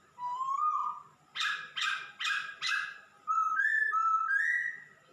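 Male black-throated laughingthrush singing in full voice: a clear slurred whistle, then four harsh rasping notes in quick succession, then three short rising whistles.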